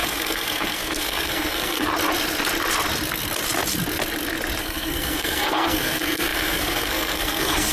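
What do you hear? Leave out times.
Scott Genius full-suspension mountain bike rolling fast down a dirt singletrack: steady tyre and drivetrain rattle with a faint hum, broken by sharp knocks over bumps.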